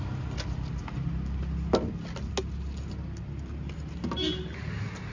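Steady low rumble of street traffic, with a few sharp clinks and knocks scattered through and a short ringing note about four seconds in.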